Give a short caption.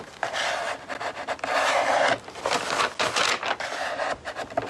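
A plastic card is pressed and drawn over glued decoupage paper on a painted wooden board in a run of rubbing strokes.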